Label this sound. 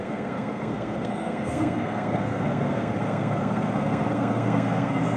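fire engine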